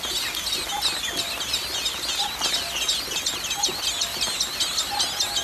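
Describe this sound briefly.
Nestling songbirds begging in the nest: a continuous run of rapid, high-pitched cheeps, with softer, lower call notes scattered through.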